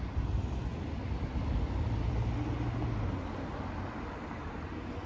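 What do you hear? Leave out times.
A motor vehicle passing by on the road.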